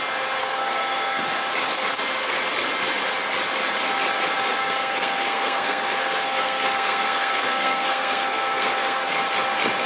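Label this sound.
window scraping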